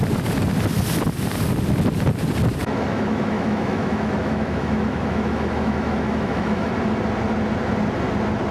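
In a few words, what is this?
ferry engine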